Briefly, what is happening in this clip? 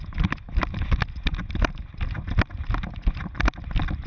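The jolting thumps of a running American Staffordshire Terrier's strides, picked up by a camera strapped to its back, in a fast regular beat over a low wind rumble.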